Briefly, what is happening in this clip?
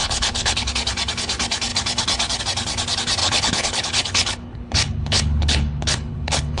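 White sponge nail buffer rubbed against a fingernail. Faint handling and a sharp tap come first.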